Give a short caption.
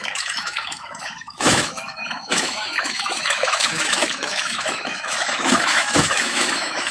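Water splashing, with a continual run of sharp slaps, knocks and rustles as a netful of harvested milkfish is handled and loaded into sacks.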